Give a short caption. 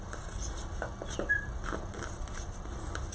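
Scissors snipping through felt: a scattered series of short, sharp cuts over a steady low hum.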